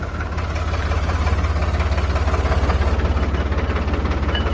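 Tractor diesel engine running steadily, swelling slightly about a second in, with a sharp knock at the very end.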